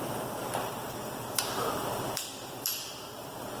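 Three short, sharp metallic clicks, spread over the middle and later part, as steel gearbox parts of the reverse gear assembly are handled and knocked together in the hands, over quiet shop room tone.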